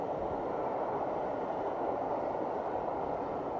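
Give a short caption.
Steam-hauled passenger train headed by Royal Scot class 4-6-0 46115 Scots Guardsman passing close by.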